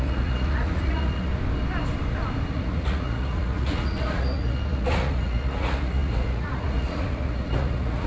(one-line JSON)
{"title": "Zhongzheng Rd., Hualien City - in the street", "date": "2013-11-05 14:53:00", "description": "Being ready to start business and shopping street cleaning, Binaural recordings, Sony PCM D50 + Soundman OKM II", "latitude": "23.98", "longitude": "121.61", "altitude": "12", "timezone": "Asia/Taipei"}